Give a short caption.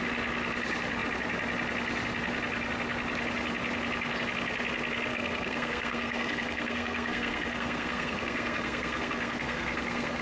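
A steady mechanical hum and whir with a constant low tone, unchanging throughout.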